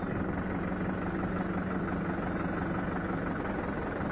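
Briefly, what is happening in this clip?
Tractor engine running steadily at a low, even hum while it holds its raised loader boom.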